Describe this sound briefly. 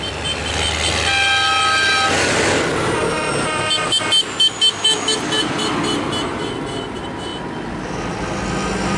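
A procession of tractors and other farm vehicles driving past, engines running and tyres on the wet road.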